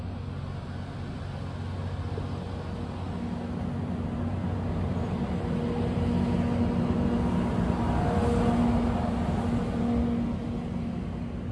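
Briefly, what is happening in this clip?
Train pulling into a station platform: a steady low hum that grows louder.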